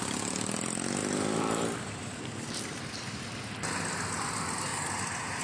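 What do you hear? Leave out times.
Cruising hot rods and other cars driving past in traffic, engines running with road noise.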